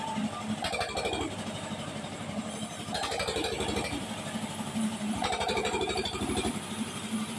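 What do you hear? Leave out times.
A sawmill's engine-driven saw running while a log is fed through it. A steady low engine hum and pulsing carry on throughout.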